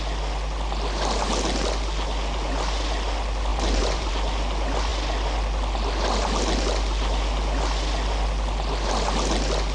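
Water washing and lapping in soft swells, about one every two and a half seconds, over a steady low hum.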